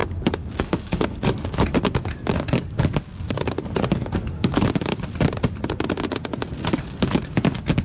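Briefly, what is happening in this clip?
Fireworks finale: aerial shells bursting in a dense, continuous barrage of bangs.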